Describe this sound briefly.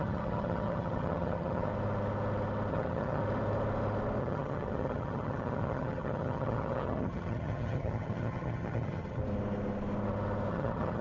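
Ferrari GTC4Lusso's V12 running at a steady cruise through its Capristo exhaust, with tyre and road noise; the engine note shifts slightly a few times.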